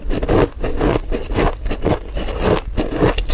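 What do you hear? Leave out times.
Crushed ice being bitten and chewed close to the microphone.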